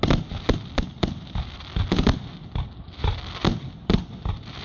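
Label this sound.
fireworks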